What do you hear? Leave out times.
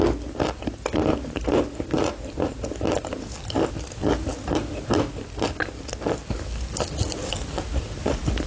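Close-miked crunching bites and chewing of dry, crumbly white chalk-like sticks.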